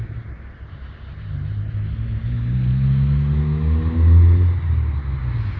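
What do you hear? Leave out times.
Honda Civic 1.4S engine and exhaust pulling away under acceleration.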